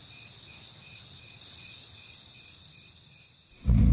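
Crickets chirping steadily, short high chirps about twice a second, setting a night-time mood. Near the end a much louder low-pitched sound cuts in over them.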